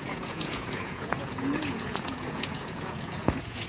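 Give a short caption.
Brine trickling down through the blackthorn-twig walls of a graduation tower: a steady patter of many small drops, like light rain.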